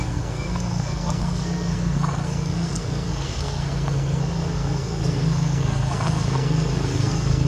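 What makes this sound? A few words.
motor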